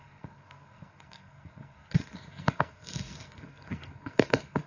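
Stretch plastic wrap on a cardboard parcel crinkling and crackling as the box is handled. Fairly quiet at first, then irregular crackles and taps from about two seconds in.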